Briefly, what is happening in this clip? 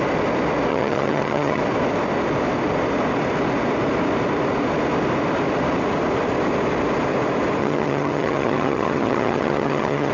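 Steady cabin noise of a JetBlue Airbus A320 in flight, heard from a window seat beside its IAE V2500 turbofan: an even rush of engine and airflow with a faint steady whine on top.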